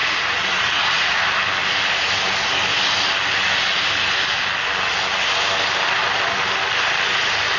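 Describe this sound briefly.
AgustaWestland AW139 twin-turbine helicopter running on the ground with its rotors turning: a steady high turbine whine over the rotor and engine noise.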